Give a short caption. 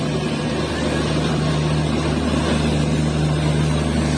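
Indian Railways passenger coaches rolling past at close range, a steady rumble with a low, even drone under it.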